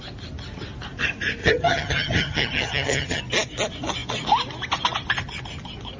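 People laughing and snickering over a steady run of quick, sharp clicks and knocks.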